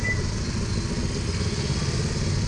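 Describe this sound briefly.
Busy street traffic heard from a moving bicycle: motorcycle and car engines passing close alongside over a steady low rumble.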